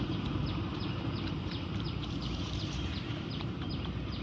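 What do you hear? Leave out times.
Outdoor riverbank ambience.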